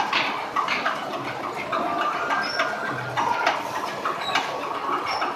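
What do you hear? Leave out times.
Fabric inspection machine running, feeding cloth over its rollers under a measuring wheel, with scattered small clicks and squeaks.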